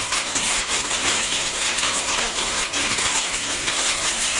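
Heavy downpour mixed with hail falling on a concrete yard: a loud, steady hiss of rain with dense, fine ticking of hailstones striking the ground.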